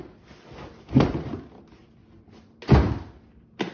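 Cardboard shipping box handled as a hard carrying case is lifted out of it: two loud dull thuds, about one and three seconds in, then two lighter knocks near the end.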